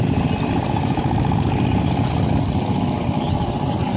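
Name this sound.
water splash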